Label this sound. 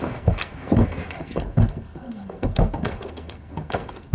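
crying man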